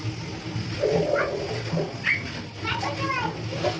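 Children's voices in the background: short high-pitched calls and chatter coming and going, about a second in, again after two seconds and around three seconds.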